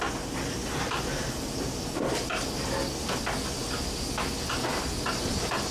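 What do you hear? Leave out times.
Kitchen utensils and dishes clinking: scattered light clicks and taps of a spoon and pans.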